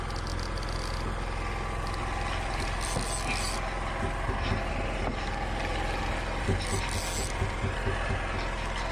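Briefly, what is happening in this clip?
Engine on a fishing boat running with a steady low hum, with small clicks and scrapes from a spinning reel being wound as a fish is brought in.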